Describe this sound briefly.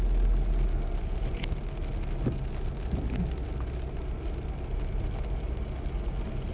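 Inside a car's cabin: rain falling on the car over the steady low rumble of the engine and tyres rolling on a wet, flooded road.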